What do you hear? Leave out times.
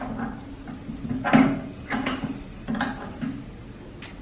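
Two flat steel spanners clinking and scraping on the spindle nut and cast-iron table of a table spindle moulder as they are fitted, pulled and repositioned to tighten a router cutter: a series of short metal knocks, about a dozen.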